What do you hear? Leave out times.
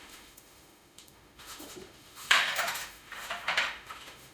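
Small flint flakes and chips clinking and clattering as they are handled and picked up around a shattered flint core on a stone anvil.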